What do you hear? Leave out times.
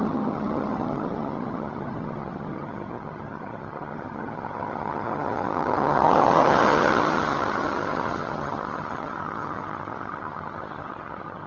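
Road vehicles driving past.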